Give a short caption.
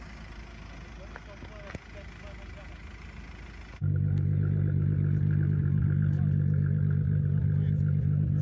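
Car engine heard from a moving car on a winding road, its pitch rising and falling as it speeds up and eases off.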